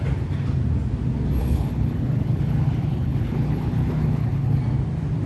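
Steady low rumble of a running motor, even in level throughout, with a faint clatter above it.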